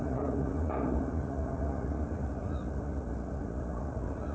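Car ferry's engines running with a steady low rumble as the ship pulls away from the landing, with two short harsh sounds about half a second in and a gull calling about two and a half seconds in.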